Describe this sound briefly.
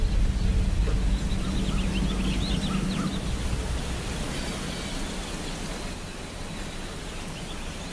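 Outdoor nature ambience.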